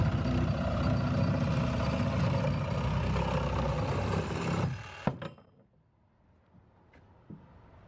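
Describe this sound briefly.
Milwaukee FUEL cordless reciprocating saw running steadily as its blade cuts through a square metal post.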